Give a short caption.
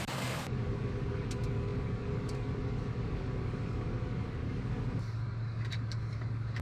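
Farm harvest machinery engines running steadily during soybean harvest.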